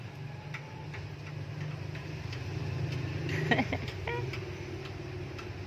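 Light, irregular clicks and taps, a few a second, from a puppy's claws and teeth on a glass door, with a short flurry of louder taps about three and a half seconds in. A low steady hum runs underneath.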